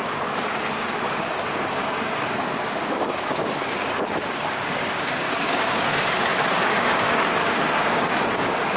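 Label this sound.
traffic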